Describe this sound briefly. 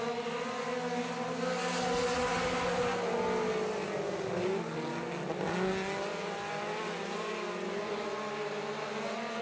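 Four-cylinder mini-stock race cars running laps on a clay oval. Their engines drop in pitch off the throttle into the turns and rise again as they accelerate out.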